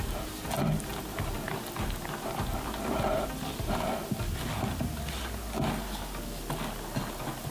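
Wire whisk stirring chocolate sour-cream batter in a glass bowl, its tines making soft irregular taps and clicks against the glass, with two louder knocks about a second in and near six seconds.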